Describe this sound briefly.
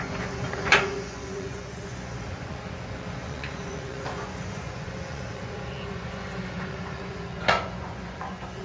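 Hydraulic excavators, a Kobelco and a Hitachi, digging a trench: steady diesel engine drone with a wavering hydraulic whine, broken by frequent sharp clanks and knocks from the buckets and arms.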